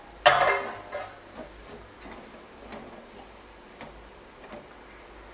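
A ladle clinks against a large metal cooking pot about half a second in, then soft light ticks and scrapes as a thick curry is stirred.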